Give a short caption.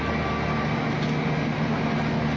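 Engine of a heavy multi-axle girder transporter running with a steady low drone as it creeps forward under load.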